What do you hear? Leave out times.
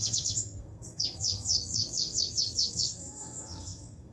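Caged songbirds, a Belgian canary and a sibite, singing against each other in a contest.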